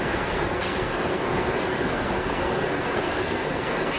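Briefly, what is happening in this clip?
A New York City 4-line subway car (R142-family) running at speed, heard from inside the car: a loud, steady rumble of wheels on rail.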